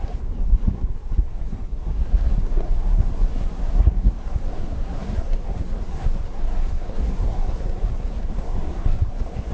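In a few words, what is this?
wind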